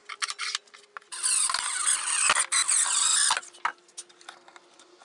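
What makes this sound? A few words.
trim router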